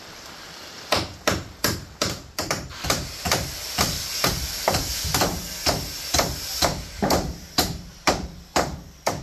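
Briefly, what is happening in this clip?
Hammer blows on wooden wall framing.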